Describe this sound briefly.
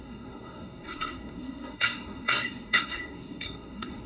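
Metal fork clinking and scraping against a ceramic plate of noodles.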